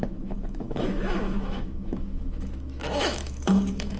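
The zipper on a nylon DJI drone shoulder bag is being pulled open, rasping along for about three seconds. A single sharp knock comes about three and a half seconds in.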